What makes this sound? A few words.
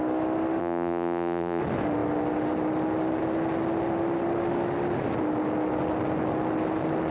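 motorcycle engine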